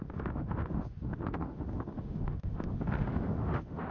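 Wind buffeting the microphone outdoors: a loud, uneven low rumble with irregular gusts.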